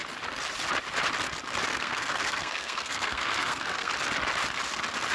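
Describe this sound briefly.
Steady rushing noise from a fast-moving Indian Railways passenger train, heard from an open coach door or window: wind buffeting the microphone mixed with the wheels running on the rails. Many small irregular clicks and knocks run through it.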